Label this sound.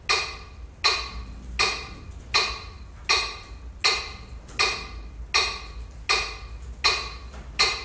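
metronome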